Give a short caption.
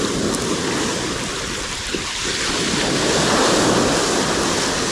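Surf breaking and washing up the beach.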